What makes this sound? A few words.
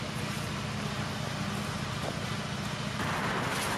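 ambience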